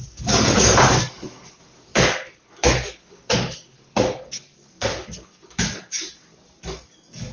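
A screw being driven into wood behind the wall in a run of short, even strokes, about one every two-thirds of a second, getting slightly weaker, after one longer stroke near the start.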